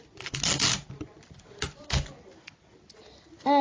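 Sellotape pulled off the roll in one short, loud rip about half a second in, followed by two sharp knocks around two seconds in.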